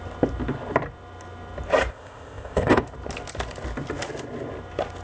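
A trading card box and its wrapping being handled and opened on a table: a series of sharp crackles and taps, loudest about two and three seconds in, over a steady low hum.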